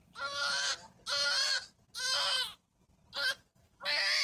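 Newborn baby crying in a run of short wails, about five in all, with a brief pause a little before the last two.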